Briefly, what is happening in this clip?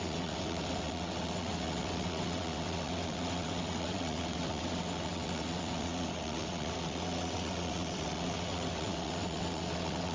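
Cessna 172's piston engine and propeller droning steadily in cruise, heard from inside the cabin, with a constant pitch and loud wind and airframe noise.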